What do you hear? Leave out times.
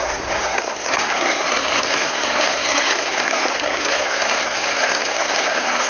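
Hand-cranked broadcast spreader spinning out granular lawn fertiliser, its gears and spinner making a steady, fast ticking rattle that starts suddenly.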